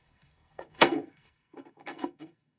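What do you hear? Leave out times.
Thin plywood panel being handled and laid onto a wooden frame: a few short wooden knocks.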